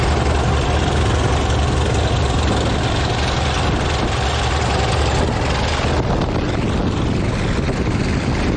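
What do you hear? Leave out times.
Single-engine light aircraft's piston engine and propeller running steadily at low taxi power, heard close up from the airframe.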